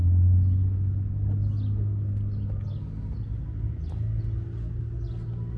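A car engine running close by, a steady low hum that is loudest about half a second in and steps up slightly in pitch a little past halfway. Small birds chirp faintly over it.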